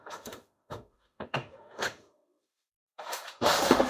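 Handling noises of tools and objects: a run of light clicks and knocks, then a louder clatter near the end.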